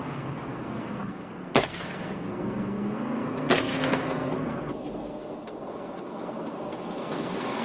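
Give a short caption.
Car engine running hard at speed on a dirt road, its pitch rising and falling, over steady road noise.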